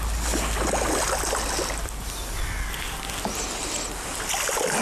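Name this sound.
fish splash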